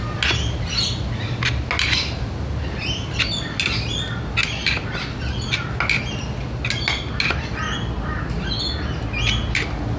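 Irregular sharp metal clicks as a screwdriver levers the crankshaft of a bare Ecotec V6 block back and forth, checking its thrust (end) play; the loudest click comes about one and a half seconds in. Birds chirp over it.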